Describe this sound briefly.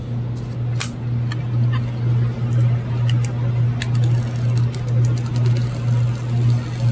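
Smartphones handled over a desk: a few sharp knocks and clicks as the phones are moved and set down.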